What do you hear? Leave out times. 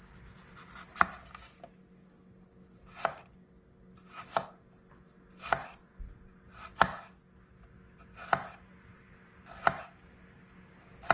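A chef's knife slicing a cucumber on a wooden cutting board.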